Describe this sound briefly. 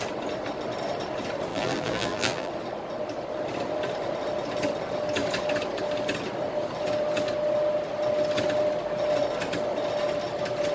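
Cabin noise of a Scania K320IA bus cruising on a highway: steady running noise with a steady whine, and frequent light rattles and clicks from the interior.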